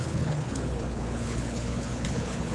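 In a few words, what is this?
bus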